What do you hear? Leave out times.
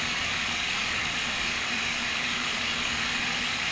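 Cessna O-2A's twin push-pull piston engines running steadily in flight, mixed with loud rushing wind over an under-wing GoPro.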